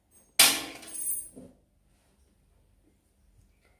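A small steel sewing-machine part, the just-removed feed dog, dropped onto a hard surface: a sharp metallic clink about half a second in that rings briefly, then a second, softer clink as it settles.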